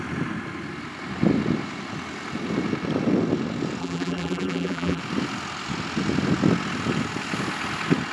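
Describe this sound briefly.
Tractor engines running as tractors work a hayfield with a rake and a baler.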